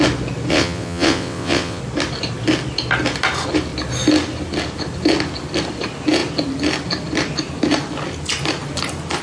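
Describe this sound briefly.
Crunchy chewing of a mouthful of piro chatpatey, a spicy Nepali snack mix of crushed dry noodles and puffed rice.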